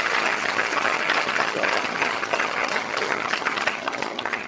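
Audience of schoolchildren applauding, fading away near the end.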